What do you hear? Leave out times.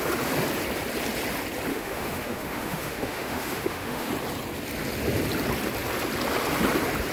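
Shallow sea water washing and sloshing as a person wades through knee-deep surf, with wind on the microphone. The noise swells and eases a few times.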